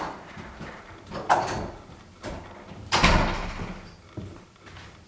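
Thumps echoing in a stairwell: one about one and a half seconds in, and the loudest about three seconds in.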